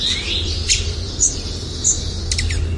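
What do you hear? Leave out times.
Dark-eyed junco calls: many short, sharp, high chip notes in quick, irregular succession, over a low steady rumble.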